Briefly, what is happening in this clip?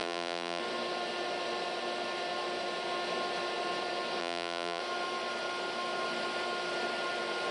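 Sullivan Palatek 50 HP rotary screw air compressor with its 480-volt electric motor running steadily: an even mechanical rush with several steady whining tones.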